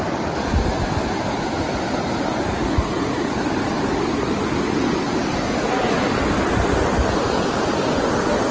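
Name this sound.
waterfall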